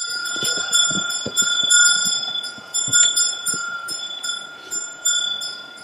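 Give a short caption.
Small metal chimes ringing in a light, irregular patter of strikes at a few fixed pitches.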